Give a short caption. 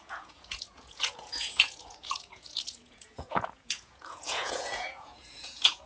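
Close-miked eating: chewing mouthfuls of rice and dal, with many short wet mouth smacks and clicks.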